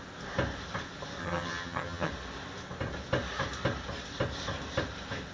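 A utensil stirring thick white chocolate ganache in a stainless steel bowl over a bain-marie, making light, irregular clicks and scrapes against the metal a few times a second over a faint steady hiss.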